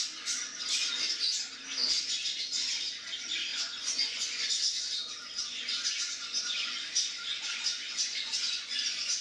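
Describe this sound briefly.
Budgerigars chattering and warbling without pause, a dense stream of quick chirps and squawks.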